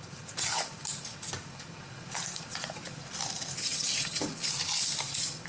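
Purple masking tape being peeled off its roll and torn, in short crackly rips and a longer peel in the second half, as it is wrapped around a lock cylinder.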